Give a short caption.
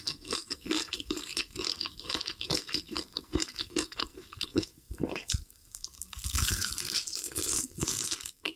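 Close-miked biting and chewing of a spicy sauce-glazed fried chicken drumstick, its crisp coating crunching in many small irregular cracks.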